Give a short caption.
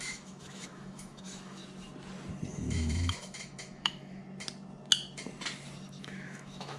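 A carving knife cutting and scraping a hand-held wooden figure: scattered small clicks and short scrapes.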